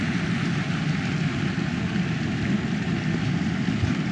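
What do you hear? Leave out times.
Town-centre street ambience: a steady rush of traffic with a low rumble.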